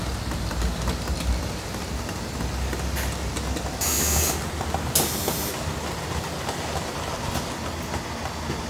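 Model freight train running along the layout's track, a steady low rumble, with two short hisses about halfway through.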